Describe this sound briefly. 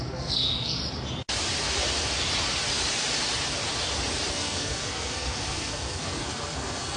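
A steady hiss, like static.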